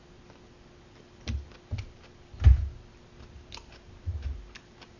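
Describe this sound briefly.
Close-miked chewing of mouthfuls of gimbap, with chopsticks clicking and tapping on the food trays.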